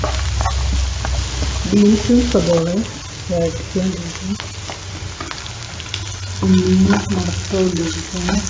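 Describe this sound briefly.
Food sizzling in hot oil in a frying pan as it is stir-fried with a wooden spatula, with frequent sharp scrapes and taps of the spatula against the pan.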